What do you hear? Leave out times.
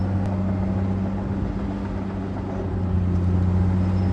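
Crawler bulldozer diesel engines running steadily under load while pushing dirt, the engine note shifting up and down a few times.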